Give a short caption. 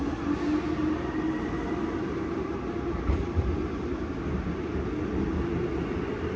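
A Seoul Subway Line 5 electric train heard from inside the car as it runs through the tunnel: a steady roar and rumble of wheels on rails.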